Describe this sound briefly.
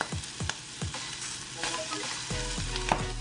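Diced Spam, sausage and vegetables sizzling in a hot wok as cooked rice is spooned in and stirred for fried rice, with frequent clinks and scrapes of the spoon and spatula against the pan.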